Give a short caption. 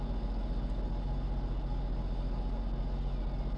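Supercharged engine of a Sea-Doo Speedster 150 jet boat idling steadily.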